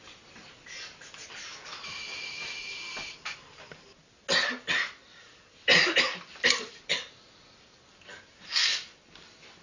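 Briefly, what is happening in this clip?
A person with asthma coughing in repeated harsh fits.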